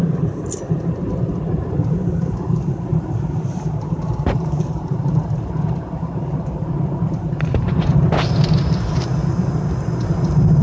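Road noise inside a moving car's cabin: a steady low rumble of tyres and engine that grows louder near the end, with a few faint clicks.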